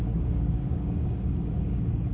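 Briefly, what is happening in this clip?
Steady low rumble with a faint even hum: the background noise of the room.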